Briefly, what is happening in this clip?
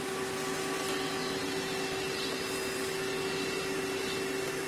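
Hoover Elite-based direct-air upright vacuum running in tool mode through its hose and crevice tool: a steady motor whine over rushing air.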